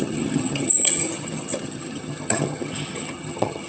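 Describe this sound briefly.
Sharp metal clicks and clacks from a Sargent & Greenleaf lever mailbox lock being handled, about five in all.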